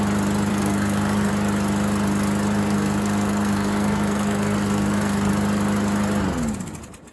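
Briggs & Stratton E-Series single-cylinder engine on a walk-behind mower running at a steady speed, then shutting off about six and a half seconds in, its pitch dropping as it spins down to silence.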